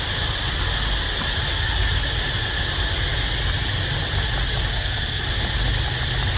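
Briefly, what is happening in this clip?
Steady outdoor background of a high-pitched insect drone over a low rumble.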